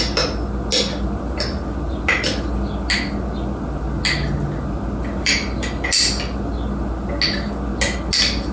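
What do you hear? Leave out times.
Spoon scraping and tapping in a jar of sticky sourdough starter as it is scooped into a bowl: a string of short clicks and scrapes.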